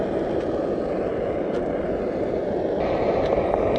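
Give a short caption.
A gas-canister camp stove burner runs with a steady rushing noise under a skillet of morel mushrooms frying in butter.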